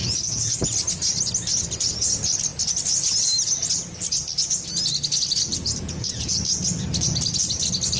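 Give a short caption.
A dense, unbroken chorus of many small songbirds chirping and twittering rapidly, high-pitched. It is a mixed bird-lure (pikat) call recording built around small forest birds such as sunbirds (sogok ontong), played to draw wild birds in.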